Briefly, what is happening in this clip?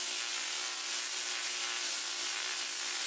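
BTC50 table-top Tesla coil firing, its sparks arcing from the toroid to a nearby wire with a loud, harsh buzzing crackle.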